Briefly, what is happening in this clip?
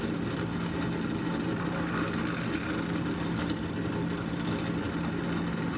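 Benchtop drill press running steadily with a constant motor hum while drilling pilot holes straight through a wooden board.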